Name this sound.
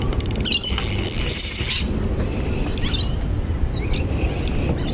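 fishing reel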